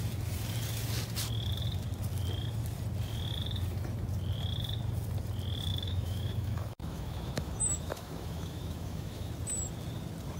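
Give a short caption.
Frogs calling in a chorus.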